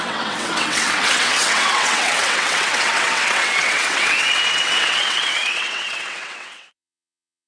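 Theatre audience applauding, with a high wavering tone rising over the clapping in the second half. The applause fades and cuts off abruptly about six and a half seconds in.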